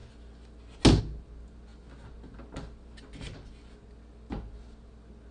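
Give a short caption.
Plastic glove box hatch on a boat console being opened and handled.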